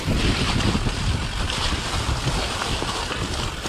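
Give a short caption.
Hardtail mountain bike descending a dirt trail: tyres rolling over dirt and leaves and the bike rattling over bumps, with wind buffeting the handlebar-mounted action camera's microphone.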